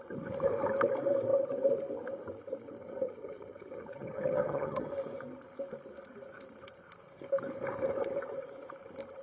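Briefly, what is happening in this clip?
Scuba diver breathing through a regulator underwater.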